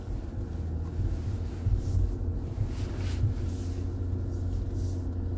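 Ineos Grenadier's straight-six engine and drivetrain heard from inside the cabin: a steady low drone as the truck crawls along a dirt trail.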